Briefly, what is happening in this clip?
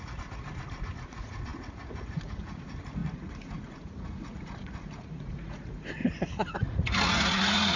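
A faint steady mechanical whir with wind buffeting the microphone.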